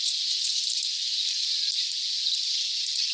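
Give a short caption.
Many sharp clicks and taps from a European greenfinch pecking at and cracking sunflower seeds on the feeder, over a steady high hiss.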